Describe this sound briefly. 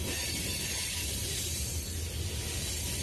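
Covered hopper and tank cars of a long manifest freight train rolling past close by.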